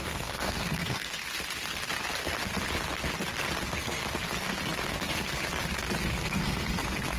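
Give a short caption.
Light rain pattering on the fabric roof of a pop-up hunting ground blind: a faint, steady patter of scattered drops.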